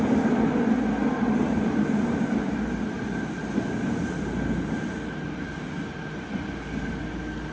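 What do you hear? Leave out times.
Fukuoka City Subway Nanakuma Line train coming into an underground station, loudest early on and fading as it slows to a stop beside the platform.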